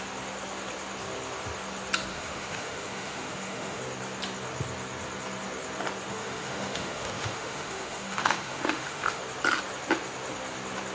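Close eating sounds of fried chicken eaten by hand: lip smacks and chewing clicks, most of them in a cluster about seven and a half to nine and a half seconds in. Underneath is a steady chirring of crickets and a low, even hum.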